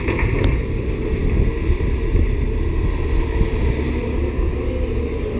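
Strong wind buffeting the microphone over the steady running of heavy diesel earthmoving machines: a tracked excavator swinging its load beside an articulated dump truck.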